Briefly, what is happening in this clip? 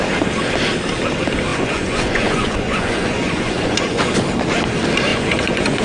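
Wind buffeting the microphone over choppy sea water lapping around a kayak.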